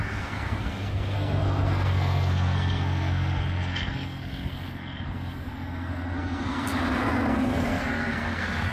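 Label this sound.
car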